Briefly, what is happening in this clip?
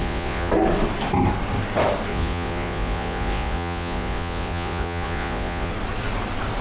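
Aquarium siphon draining tank water: a steady faint trickle.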